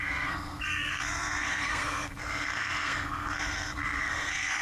Luttons, UK - crows and rook soundscape ...
Crows and rooks soundscape ... flock flying over then spiralling away ... open lavalier mics on clothes pegs clipped to sandwich box parked on field boundary ... background noise ...
Malton, UK, 2 December 2016